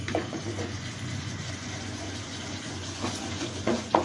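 Thick curry gravy simmering in a frying pan on a gas stove, a steady low bubbling hiss. A few light clicks and taps come in, the last ones near the end.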